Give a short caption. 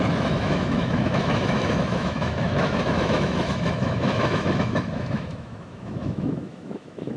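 Freight train of open-top hopper cars rolling past, with the rapid clickety-clack of steel wheels on the rails.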